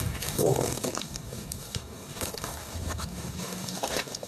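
Handling noise as a camera is pushed between window-blind slats: irregular rustles and sharp clicks, with a louder rustle about a second in and a single sharp click in the middle, over a faint even hiss.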